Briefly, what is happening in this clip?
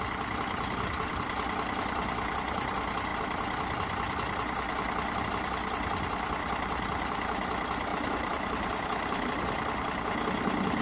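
2006 Mercedes MBE4000 inline-six diesel truck engine idling steadily.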